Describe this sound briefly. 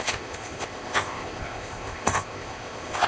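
A small hand shovel digging and scraping into crusty snow.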